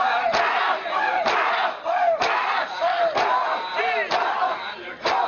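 Crowd of men doing matam: bare hands slapping bare chests in unison, a sharp slap just under once a second, under loud massed shouting and chanting.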